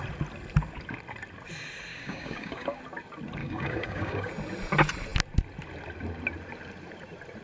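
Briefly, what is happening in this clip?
Scuba regulator exhaust bubbles gurgling underwater, heard muffled through the camera's waterproof housing.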